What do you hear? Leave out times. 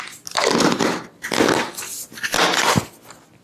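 Crunchy, crackling handling noises from a plastic jar of cotton buds being opened and a bud taken out, in irregular bursts with short gaps.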